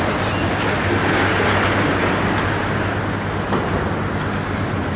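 Steady engine rumble with a low hum, typical of heavy diesel demolition machinery running on site.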